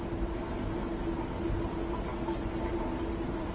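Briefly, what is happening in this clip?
Steady background hum and hiss with one constant mid-low tone, room noise picked up by the microphone while nobody speaks.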